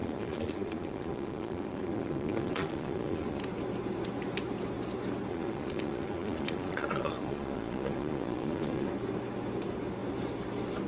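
Newborn puppies suckling at their mother, faint wet smacking and small clicks over a steady low hum; a brief squeak about seven seconds in.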